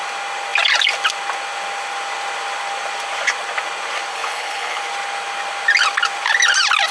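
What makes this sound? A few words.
marker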